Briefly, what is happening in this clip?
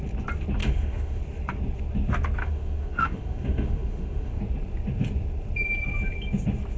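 Steady low rumble inside a standing train carriage, with faint, indistinct voices and occasional small knocks.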